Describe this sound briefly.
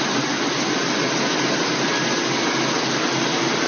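A Roland 704 four-colour sheetfed offset printing press running at speed: a loud, steady, fast mechanical clatter over a constant hum.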